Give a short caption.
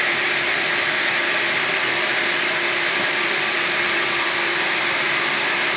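Sawmill band saw running steadily while ripping a long timber lengthwise: an even, loud machine noise with a constant whine.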